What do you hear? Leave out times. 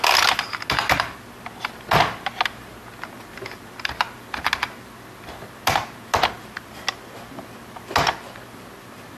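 Keys of a full-size PS/2 computer keyboard being pressed: single keystrokes at irregular intervals.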